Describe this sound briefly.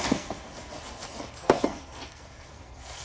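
Large cardboard shipping box being handled and turned over: rustling and rubbing of the cardboard, with a few sharp knocks.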